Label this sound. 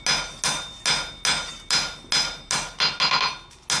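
hammer on anvil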